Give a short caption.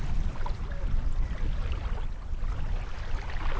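Wind buffeting the microphone over the wash of small waves on a beach shore.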